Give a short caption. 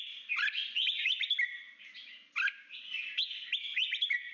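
Red-whiskered bulbul singing: short, fast warbled phrases one after another with brief pauses, some ending in a quick downward note.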